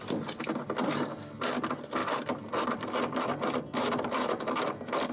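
Hand ratchet wrench clicking in quick, uneven runs of strokes as it backs out the upper seat-belt anchor bolt.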